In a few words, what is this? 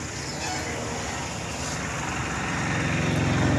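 ambient noise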